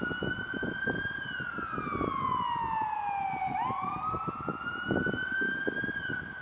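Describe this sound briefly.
Emergency vehicle sirens wailing on approach, with an ambulance among them.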